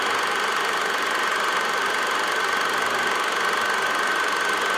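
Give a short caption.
8mm film projector running: a steady mechanical whirr with a constant high whine, the only sound on a silent home movie.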